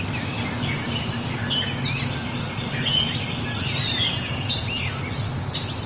Leamington, ON, Canada - Point Pelee National Park DeLaurier House
Homestead of the DeLaurier family, built in the 1850s. Various migrating birds and one carpenter bee who takes a solo near the end.
Zoom H6 with MS stereo mic.